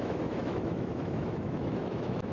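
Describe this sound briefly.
Wind blowing across the microphone, a steady noise that stays strongest in the low range.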